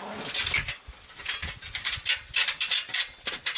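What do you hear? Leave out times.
Camp gear being handled.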